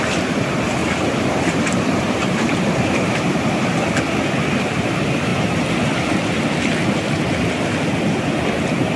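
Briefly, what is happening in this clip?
Steady rush of Atlantic surf breaking and washing up the beach, with wind on the microphone.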